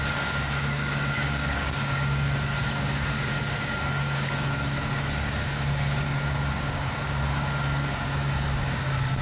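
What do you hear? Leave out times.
Deutz Serie 5 5100 P tractor's diesel engine running steadily under load while pulling a cultivator through the soil.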